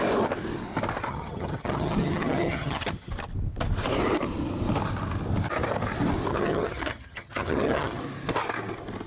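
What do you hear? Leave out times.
Skateboard wheels rolling through a concrete bowl and trucks grinding along the bowl's coping, in a run of short clips that cut off sharply several times.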